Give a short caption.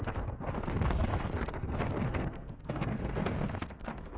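Wind rushing and buffeting over the microphone, with road noise from a car driving along at speed.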